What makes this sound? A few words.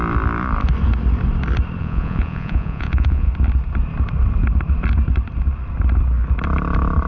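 dirt bike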